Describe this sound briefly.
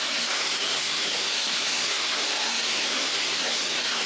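Heavy rain pouring onto a wet paved courtyard: a steady, even hiss of downpour.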